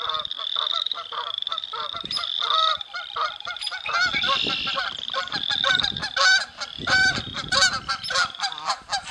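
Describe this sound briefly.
Canada geese honking again and again over a chorus of frogs calling from a marsh pool.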